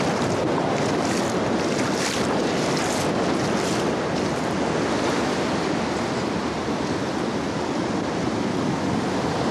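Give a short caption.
Ocean surf washing in over a flat sandy beach, a steady hiss of breaking waves and shallow wash, with wind buffeting the microphone.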